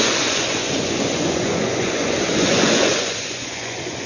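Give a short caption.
Sea waves breaking and washing up a pebble beach.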